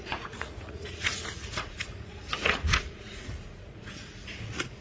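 Paper sheets of a printed form rustling and crackling as they are handled and turned, in a run of short irregular crinkles, loudest about two and a half seconds in.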